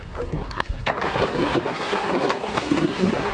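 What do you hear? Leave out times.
A hooked chinook salmon thrashing at the surface of a shallow river, throwing up heavy, repeated splashes.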